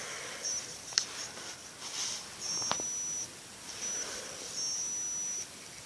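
Pencil scratching on lined notebook paper in short strokes, with a few light clicks and a thin high tone that comes and goes.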